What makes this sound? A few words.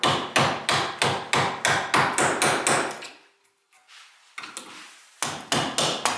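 chisel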